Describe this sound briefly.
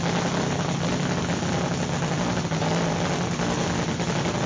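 Top Fuel dragster's supercharged nitromethane V8 running at a steady idle during its pit warm-up, loud and even with no revs.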